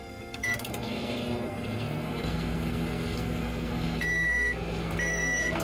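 Microwave oven being started: a short button beep about a second in, then the oven begins running with a steady low hum from about two and a half seconds, and two longer beeps near the end.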